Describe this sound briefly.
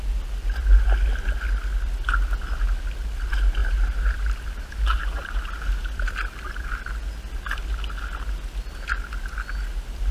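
Kayak paddling heard through a GoPro.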